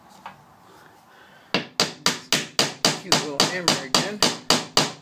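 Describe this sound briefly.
Small metal-headed hammer tapping a glued wooden dowel peg into its hole in a wooden vise jaw.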